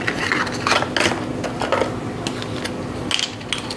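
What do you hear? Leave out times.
A cardboard 35mm film box being opened and the film cartridge unpacked by hand: rustling of packaging with a string of small sharp clicks and taps.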